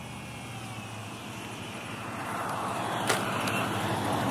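Electric RC foam airplane's Turnigy C2830 brushless motor and propeller running, with a steady rush of noise that grows gradually louder, and a single sharp knock about three seconds in.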